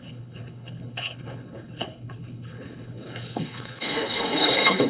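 Thin wires being fed through a plastic model kit and along an aluminium channel, making light clicks and scraping handling sounds. About four seconds in there is a louder stretch of rubbing.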